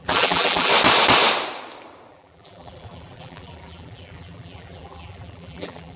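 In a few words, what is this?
pistol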